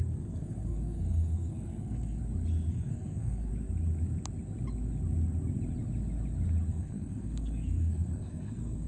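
Low motor-like rumble that throbs about once a second, with a steady high-pitched tone above it and a single sharp click about halfway through.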